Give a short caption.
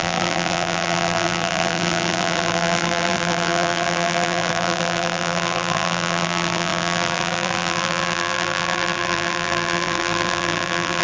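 DJI Phantom 3 Standard quadcopter's four motors and propellers whining steadily in hover, the pitch wavering slightly as the rotor speeds adjust. It grows a little louder as the drone descends toward the listener.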